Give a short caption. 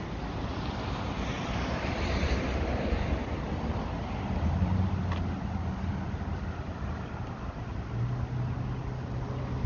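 Street traffic.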